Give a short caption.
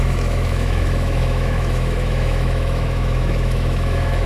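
Boat's outboard motor running steadily at slow trolling speed.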